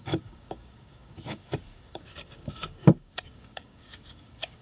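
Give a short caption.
Knife blade whittling a wooden hammer handle: short, irregular scraping cuts into the wood.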